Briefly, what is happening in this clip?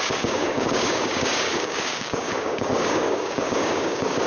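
Fireworks going off in a rapid, continuous barrage of dense crackling and popping.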